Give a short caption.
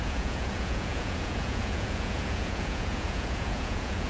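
Waterfall rushing steadily: a constant, even wash of falling water, deepest and strongest in the low end, with no breaks or changes.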